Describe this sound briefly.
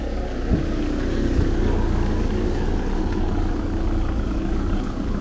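A car passes slowly at close range.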